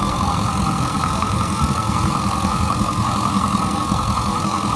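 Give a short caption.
Ford 6.4-litre Power Stroke V8 turbo diesel of a 2009 F-350 idling steadily, heard close up under the open hood, with a constant high tone above the engine note. It is warm after forty minutes at idle and runs smoothly.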